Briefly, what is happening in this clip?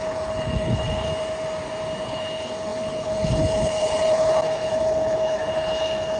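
Jet aircraft engines at low taxi power.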